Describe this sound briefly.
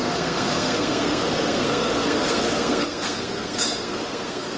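Steady rushing noise of commercial gas wok burners running under the kitchen exhaust, with a few light metallic clinks.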